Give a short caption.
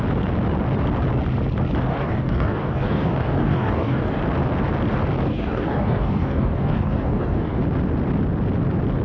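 Twin big-block V8 engines of a 1997 29-foot Fountain step-hull powerboat running at speed, a loud steady drone mixed with rushing water and wind buffeting the microphone.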